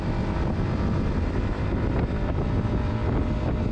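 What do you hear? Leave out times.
A car being driven, with a steady mix of engine hum, tyre and road noise, and wind.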